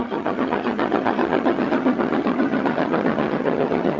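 Stanier Class 5 4-6-0 steam locomotive hauling a passenger train up a steep gradient and passing close by, with rapid, regular chuffing and a hiss of steam.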